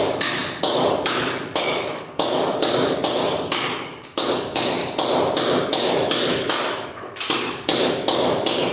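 Hand tool striking ceramic floor tiles to break them loose from a concrete subfloor: steady, evenly spaced sharp blows, a little over two a second.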